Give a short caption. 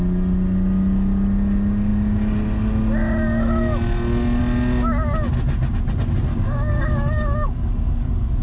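BMW E39's engine under hard acceleration through the gears.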